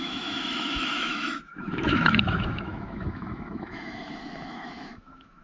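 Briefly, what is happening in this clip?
Underwater noise on a diver's camera.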